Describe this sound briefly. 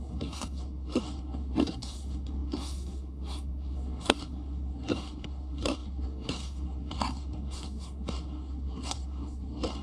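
Close-miked chewing of charcoal.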